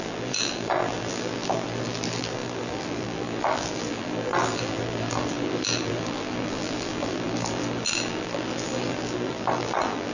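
Thick potato pakora batter being mixed by hand in a glass bowl: soft mixing sounds with scattered sharp clinks against the glass, over a steady low hum.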